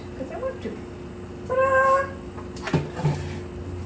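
A domestic cat meowing once, a single call of about half a second roughly two seconds in, followed by a sharp click.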